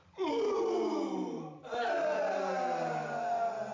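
A small group of voices shouting the haka call "Hou!" in unison twice, each a long drawn-out cry falling in pitch; the second starts about two seconds in.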